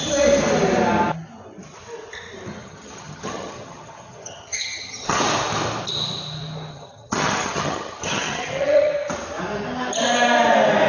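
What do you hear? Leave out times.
Badminton doubles rally: rackets striking the shuttlecock and players' feet landing on the court give a run of sharp hits and thuds, mixed with players' voices calling out.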